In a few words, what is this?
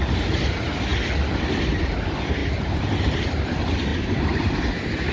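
freight train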